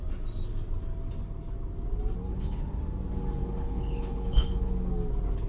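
Irisbus Cityclass bus's Cursor 8 CNG six-cylinder engine idling with a steady low rumble. Its whining note rises in pitch about two seconds in and settles back down near the end, with a few faint clicks.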